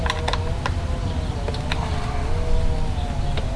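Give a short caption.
Small clicks, taps and knocks of hand-fitting bolts and a plastic fairing panel on a motorcycle, over a low rumble.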